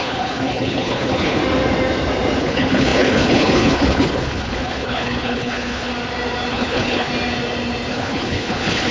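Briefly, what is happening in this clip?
Freight train of autorack cars rolling past, wheels clattering on the rails with steady squealing tones over the rumble.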